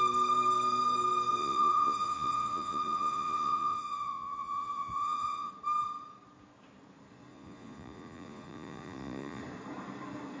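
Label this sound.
train whistle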